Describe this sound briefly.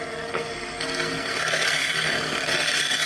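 A wood lathe hums steadily while a flat high-speed-steel scraper cuts the surface of a spinning wooden platter. The scraping comes in passes.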